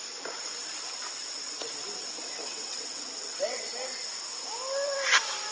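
Steady chorus of forest insects holding two high pitches. Near the end come a few short rising-and-falling animal calls and a sharp click.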